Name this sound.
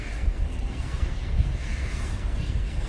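crow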